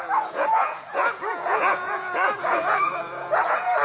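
A yard of harnessed sled dogs barking and yelping at once, with some longer wavering howls mixed in: the excited din of teams waiting at their sleds to run.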